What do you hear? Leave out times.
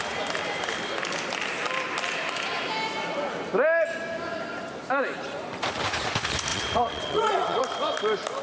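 Fencers' shoes squeaking on the piste in a large sports hall.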